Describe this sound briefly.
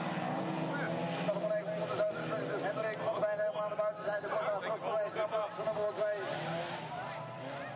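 Several autocross cars racing on a dirt track, their engines revving up and down together as they go through the bends.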